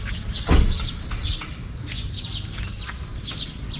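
Small birds chirping repeatedly in short high notes over a steady low outdoor rumble, with one brief louder low sound about a second in.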